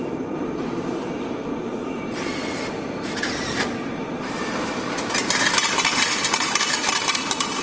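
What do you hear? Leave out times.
Metro ticket vending machine at work: two short noisy bursts as the banknote is taken in.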